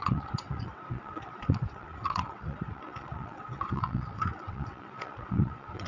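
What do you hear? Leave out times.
Close-up chewing and mouth sounds: many short, sharp clicks and soft low thuds as food is bitten and chewed. A faint steady high whine runs underneath.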